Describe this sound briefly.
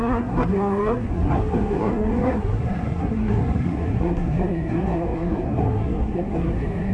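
MV Agusta F4 RC's inline-four engine running under way.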